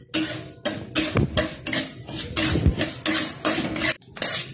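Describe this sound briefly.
Metal spatula striking and scraping against a steel kadhai while stirring fenugreek seeds roasting in a little oil.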